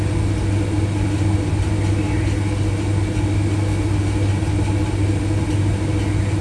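Steady low background hum, constant in level, with a fainter high tone above it.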